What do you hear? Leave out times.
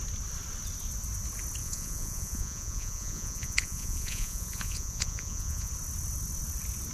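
Steady high-pitched insect drone from the creekside vegetation over a low rumble of wind and handling noise.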